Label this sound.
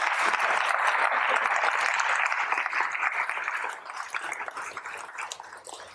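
applause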